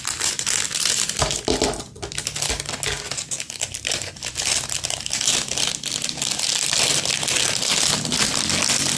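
Clear plastic packaging crinkling and rustling as it is handled, a run of crackles that gets denser toward the end.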